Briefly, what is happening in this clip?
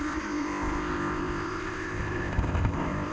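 Kawasaki Z900's inline-four engine, on a full-system aftermarket exhaust, pulling hard at high speed.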